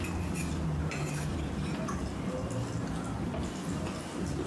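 Metal fork and knife clinking and scraping against a plate in scattered light clicks, over a steady low hum.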